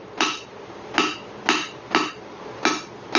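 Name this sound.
hammer on anvil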